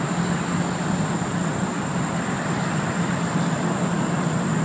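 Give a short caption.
Steady night ambience: a continuous high-pitched insect trill, like crickets, over a low steady hum and hiss. No thunder is heard.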